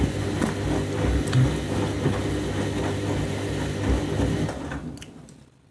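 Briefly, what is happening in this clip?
Candy front-loading washing machine tumbling laundry in foamy rinse water: a steady motor hum with water sloshing and small ticks.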